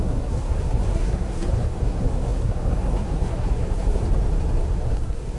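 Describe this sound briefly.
Steady low rumble of a car driving on an asphalt road, engine and tyre noise heard from inside the cabin.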